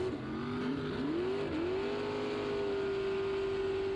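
Racing jet boat's engine heard from on board, revving up in a few quick rising sweeps, then holding a steady high pitch from about halfway through as the boat runs at speed.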